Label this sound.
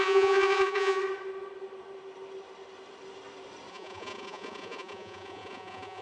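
steam locomotive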